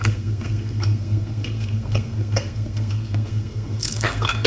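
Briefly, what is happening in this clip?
Close-miked chewing and biting of spiced boiled egg halves, wet mouth sounds with scattered sharp clicks, over a steady low hum. Now and then a light clink of fingers and egg against the steel platter.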